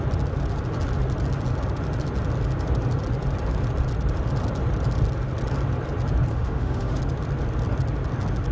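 Ford Ka cruising at a steady speed, heard from inside the cabin: a constant low rumble of engine and tyres on the road, with road hiss over it.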